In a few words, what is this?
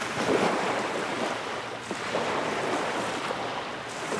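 waves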